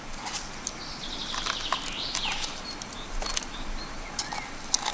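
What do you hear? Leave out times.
Forest ambience.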